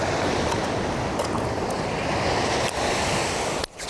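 Steady rush of ocean surf breaking on the beach, mixed with wind, with a few faint clicks and a brief drop in level near the end.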